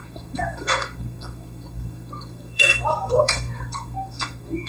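Close-up eating sounds: chewing and lip smacks on a mouthful of salad, with a metal fork clicking and scraping against a plate. The clicks are scattered and irregular, with a sharper one about three seconds in.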